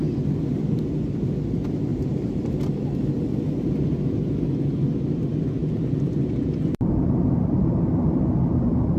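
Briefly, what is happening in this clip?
Steady engine and airflow noise inside a jet airliner's cabin in flight, heard from a window seat.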